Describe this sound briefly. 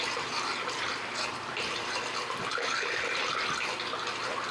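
Antifreeze coolant glugging as it pours from a one-gallon plastic jug into a spill-proof funnel.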